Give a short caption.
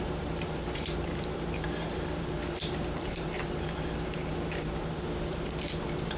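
Kitchen shears snipping boiled lobster meat into small pieces: faint, irregular snips and clicks over a steady low hum.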